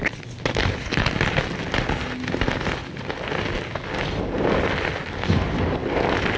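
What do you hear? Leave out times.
Dyed gym chalk crumbled and squeezed in bare hands: a dense crackle of sharp little crunches, easing into a softer gritty rustle of powder being rubbed between the palms.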